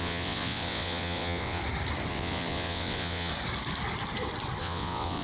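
Steady hiss of rain and tyres on a wet street, with vehicles driving past on the wet road.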